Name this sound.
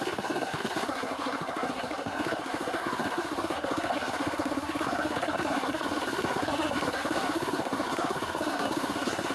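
motorcycle engine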